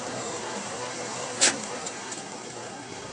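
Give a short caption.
Ford 8N tractor's four-cylinder engine running steadily while driving, with scattered clanks and rattles.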